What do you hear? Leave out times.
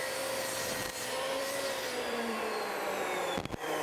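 Table saw running and ripping a board lengthwise into a strip, the blade whining steadily under the cut.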